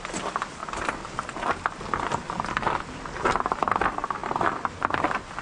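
Footsteps crunching in snow: a dense, irregular run of short crunches.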